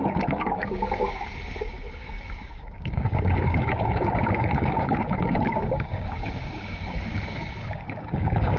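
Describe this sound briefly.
Scuba diver's exhaled bubbles from a regulator, heard underwater.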